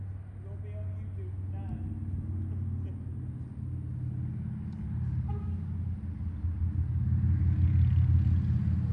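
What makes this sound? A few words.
engine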